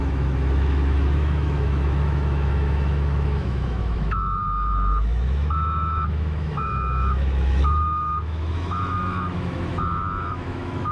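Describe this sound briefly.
Caterpillar 120 motor grader's diesel engine running steadily.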